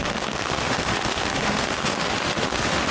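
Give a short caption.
Heavy rain falling steadily, with the drops striking an umbrella held over the microphone as a dense, even patter of small hits.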